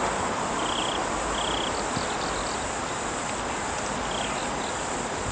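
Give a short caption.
Crickets chirping.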